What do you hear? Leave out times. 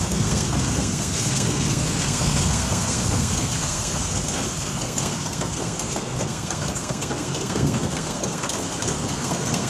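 Steady heavy rain falling.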